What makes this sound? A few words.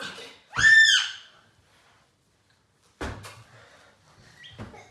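balloon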